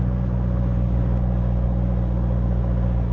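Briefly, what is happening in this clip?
Exhaust of a 2006 Ford Focus Mk2 estate fitted with a custom straight-piped duplex exhaust, catalytic converter still in place, heard while driving.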